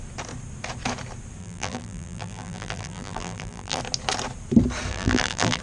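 Small plastic clicks and taps from handling a One:12 Collective action figure and its black plastic accessory tray while swapping its interchangeable hands. The loudest is a knock about four and a half seconds in, followed by a few more clicks.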